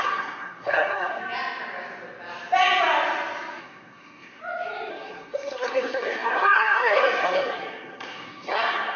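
Indistinct talking in a large hall, in several phrases with short pauses.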